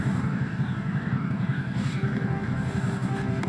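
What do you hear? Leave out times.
Motorcycle engine running steadily with a rapid, even pulse.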